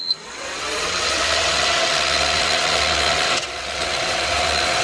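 File server with its case open powering up: a short high beep as it comes on, then its cooling fans spin up, their whine rising in pitch over about the first second before settling into a steady loud whir. One brief click comes about three and a half seconds in.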